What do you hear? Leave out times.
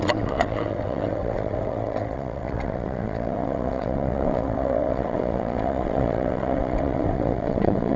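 Off-road 4x4 engines revving hard under load through water and mud, the pitch rising and falling as the throttle is worked.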